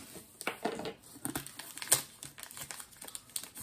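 Paper and cardboard crinkling and rustling in irregular bursts as a packing slip is pulled out of a cardboard shipping box, loudest at the start and about two seconds in.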